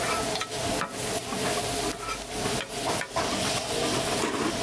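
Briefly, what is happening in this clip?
Steak sizzling on a hot flat-top griddle while metal scrapers chop and scrape it against the steel plate, with frequent sharp clicks and scrapes over the steady sizzle.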